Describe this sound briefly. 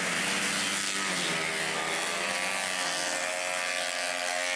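Engines of several race-tuned automatic scooters running at high revs, rising and falling in pitch as they accelerate and pass, one over another.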